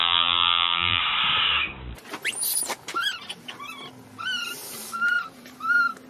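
Baby macaque crying: after a loud, harsh, noisy sound lasting about two seconds, a run of short, arched, squeaky calls, about one every half second to second.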